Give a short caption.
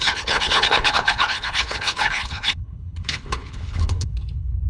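Cordless impact driver driving screws for a garage door safety-sensor bracket.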